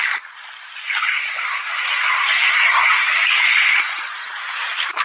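Choppy water washing and splashing, surging up and dropping away in waves, with a sharp click about four and a half seconds in and a few more clicks at the very end.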